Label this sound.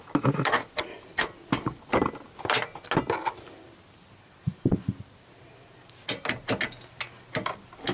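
metal parts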